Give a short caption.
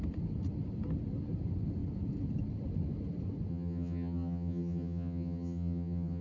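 Steady cabin noise of an airliner in flight: a low, even roar of jet engines and airflow.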